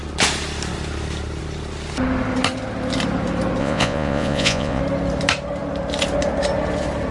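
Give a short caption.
An engine running steadily.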